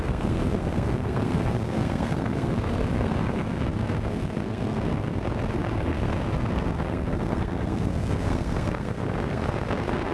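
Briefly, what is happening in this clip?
Quadcopter's electric motors and propellers running steadily in flight, heard from the GoPro mounted on the drone itself as a loud, even rushing drone mixed with wind buffeting the microphone.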